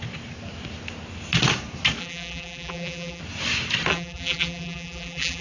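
Sharp clicks and taps of a laptop's opened plastic chassis being handled, one loud click about one and a half seconds in and several lighter ones later.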